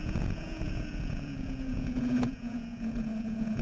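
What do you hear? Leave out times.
Yamaha R6 600 cc inline-four running hard at racing revs, recorded on board with wind rushing over the microphone.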